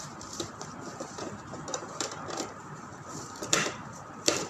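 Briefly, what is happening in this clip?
Plastic bubble-wrap packaging crinkling and rustling as it is cut and pulled open, with scattered sharp crackles and snaps.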